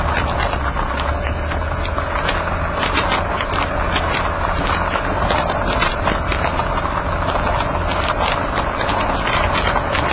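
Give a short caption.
Road noise from under a Nissan Kix driving on an unpaved road: loud tyre and underbody rumble with constant clicking of grit and small stones against the underside, and a steady hum.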